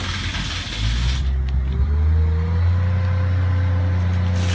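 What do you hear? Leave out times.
Caterpillar D8T crawler dozer's C15 diesel engine running.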